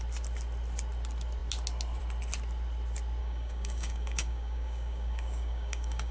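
Light clicks and crinkles of adhesive tape being pulled and pressed onto the plastic fan frame of an all-in-one water cooler's radiator, scattered and irregular, over a steady low hum.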